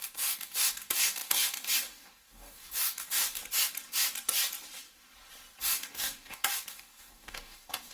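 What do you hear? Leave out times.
A comb drawn through damp real hair, with a water spray bottle spritzing it, in clusters of quick strokes separated by short pauses.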